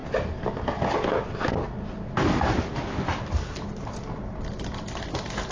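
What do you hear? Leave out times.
Trading-card packs and their cardboard box being handled, with irregular taps, clicks and knocks.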